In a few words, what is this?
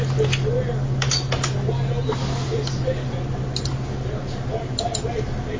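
computer keyboard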